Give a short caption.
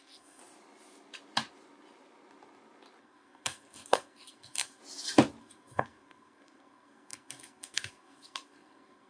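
Small white cardboard boxes handled on a desk mat: scattered sharp taps and knocks as they are picked up and set down.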